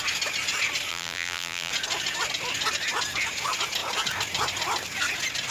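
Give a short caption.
Wild birds calling: many short, scattered chirps and calls over a steady high hiss.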